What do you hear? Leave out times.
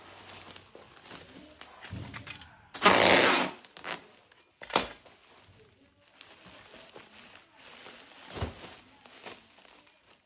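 Handling noise.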